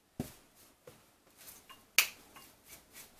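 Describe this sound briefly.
Black pepper grinder being twisted: a few separate clicks.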